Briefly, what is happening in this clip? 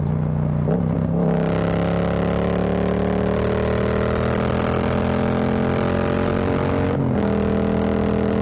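Yamaha XSR700's 689 cc parallel-twin engine through an Akrapovic carbon full exhaust with the dB killer removed, heard from a helmet microphone at highway speed.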